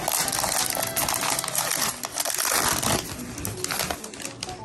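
Foil wrapper of a Pokémon Battle Styles booster pack being crinkled and torn open, with the loudest rip about two and a half seconds in, dying down near the end.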